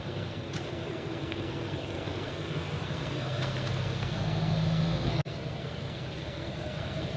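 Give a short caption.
Car engine idling steadily.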